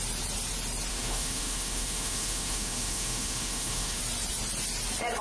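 Steady hiss of vegetables sautéing in two pans on a gas stovetop, with a faint tick about a second in. A woman's voice starts near the end.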